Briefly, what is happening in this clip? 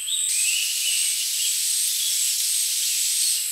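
Forest ambience.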